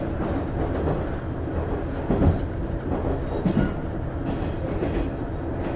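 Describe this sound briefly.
Running sound inside a JR East KiHa 110 diesel railcar, its DMF14HZA diesel engine running under way, heard from the passenger cabin. A steady low rumble of engine and wheels on rail is broken by irregular knocks of the wheels over rail joints.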